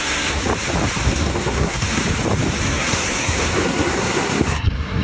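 Floodwater rushing and splashing as vehicles wade through a flooded street, a steady loud wash with a low rumble, mixed with wind buffeting the microphone. The high hiss drops away suddenly near the end.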